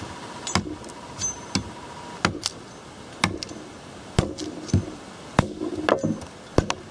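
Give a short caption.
Ontario RTAK II large fixed-blade knife chopping into a wooden stick, which is being shaped into a tent stake. It makes about a dozen sharp, irregularly spaced knocks.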